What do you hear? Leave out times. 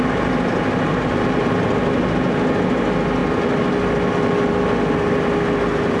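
Tour boat's engine running steadily under way, heard from the back of the boat: a loud constant drone with a steady low hum, over a continuous rushing noise.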